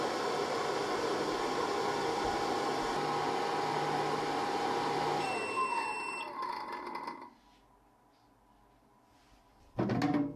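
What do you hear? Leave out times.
Creality UW-01 wash and cure station running in UV-curing mode.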